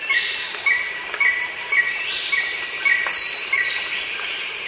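Woodland insects shrilling steadily and high, with a short chirp repeating about twice a second and a few falling calls over it.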